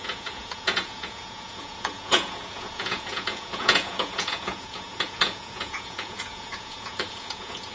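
Irregular light clicks and taps, a few a second and uneven in loudness, over a faint steady high-pitched hum.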